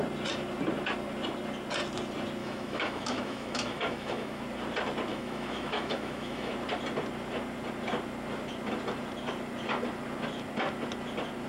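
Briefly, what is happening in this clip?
Irregular light clicks and taps of small objects being handled.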